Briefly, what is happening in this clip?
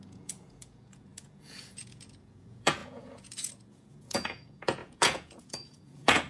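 Metal clinks and knocks from a Kawasaki 250TR rear shock absorber's steel coil spring and shock body as the spring is freed from its rope compressor and handled, a string of sharp strikes, each with a brief ring.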